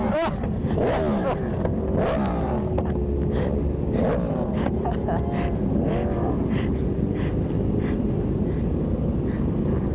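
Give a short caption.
Several motorcycle engines running and revving while riding at speed, their pitch rising and falling with the throttle over a steady low rumble.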